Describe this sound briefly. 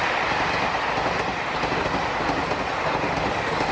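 Electric-hauled Indian Railways express train passing at speed.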